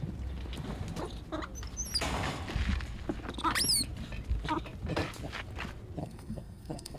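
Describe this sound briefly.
Young vervet monkeys squealing.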